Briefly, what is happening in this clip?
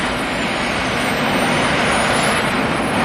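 Three small turbojet engines on a go-kart running with a roar and a high whine that wavers in pitch.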